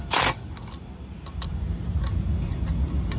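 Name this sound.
impact driver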